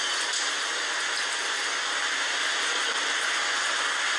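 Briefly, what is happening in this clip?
A long drink from a bottle of malt liquor: faint gulps and a few small, sharp clicks from the bottle and mouth over a steady hiss.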